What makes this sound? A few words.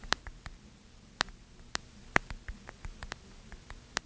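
clicks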